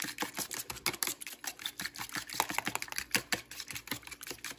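A fork whisking beaten eggs in a black plastic container: a fast, steady run of light clicks as the fork strikes the container, several a second.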